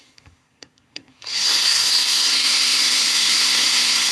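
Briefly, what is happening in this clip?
Cordless Festool drill running at a steady speed as it bores holes through a hickory runner into the melamine sled base.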